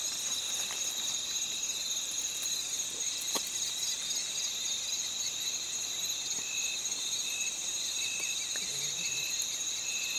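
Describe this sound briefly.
A continuous, high-pitched chorus of insects such as crickets or cicadas, trilling steadily.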